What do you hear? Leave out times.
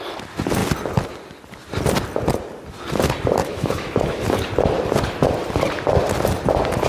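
Sneakers stepping quickly on a rubber gym mat in and out of an agility ladder's squares: a rapid, uneven run of light footfalls and shuffles.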